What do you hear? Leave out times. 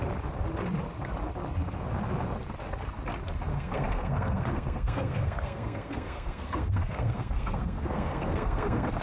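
Wind and sea noise aboard a small fishing boat: an uneven rushing and low rumble, with scattered sharp knocks.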